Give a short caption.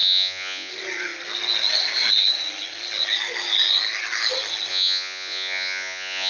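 Handheld electric grinder running continuously under load while polishing a metal car suspension part, with a harsh high-pitched scraping of the wheel on the metal. The motor's whine wavers and dips in pitch several times.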